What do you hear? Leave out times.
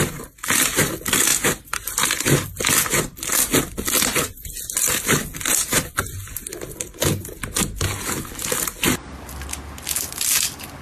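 Slime being squeezed, folded and pressed by hand, with a long run of sharp clicks and pops and a dense crackle of trapped air bursting as it is worked.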